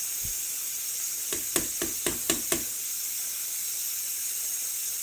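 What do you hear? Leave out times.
Spiced gravy for aubergine sizzling faintly in a pan.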